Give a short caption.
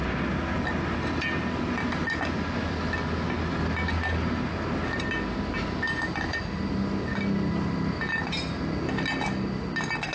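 Loose cast metal covers clinking and knocking against the studs and bolts of a bare engine cylinder head as they are picked up and set back down, about a dozen separate sharp clinks, several in quick runs. A steady machine hum runs beneath.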